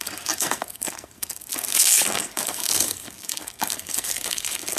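Thin plastic packaging film crinkling and tearing as it is pulled off a clear plastic charm case, in irregular crackles with one louder rip about two seconds in.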